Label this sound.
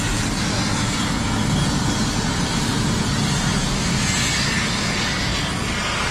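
traffic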